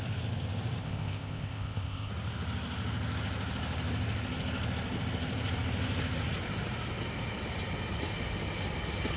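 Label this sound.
freight train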